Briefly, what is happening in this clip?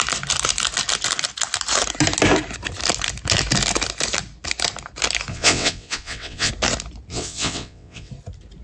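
Foil wrapper of a Panini Wild Card Matte trading card pack crinkling and crackling as it is handled and torn open.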